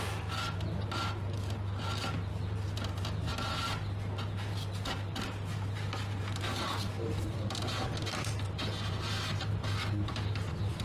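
Hand scraping and rubbing on hard, rusty parts in irregular strokes, with a few sharp clicks, over a steady low hum.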